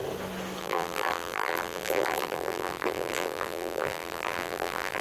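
Plastic ball-track tower cat toy clicking and rattling as a kitten bats at it and the ball rolls in the track: a run of irregular light clicks and taps, busiest in the first two and a half seconds.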